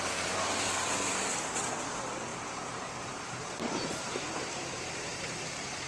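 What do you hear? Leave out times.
Aerial fireworks bursting overhead.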